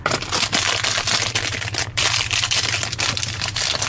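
Crinkly plastic blind-bag wrapper being crumpled and torn open by hand: a dense crackle with a short break about two seconds in.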